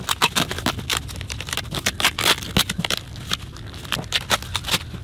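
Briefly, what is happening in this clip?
Plastic wrap being torn and pulled off a cardboard shipping box: dense, irregular crackling and snapping.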